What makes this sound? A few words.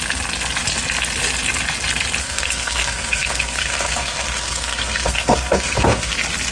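frying chicken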